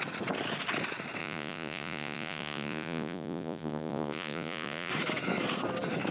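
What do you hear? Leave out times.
Wind rushing over the microphone, with tyre and road noise, while a BMX bicycle is ridden along.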